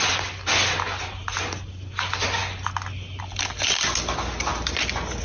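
Plastic packaging crinkling and tearing by hand, with a sharp loud crackle about three and a half seconds in and a few smaller snaps after it.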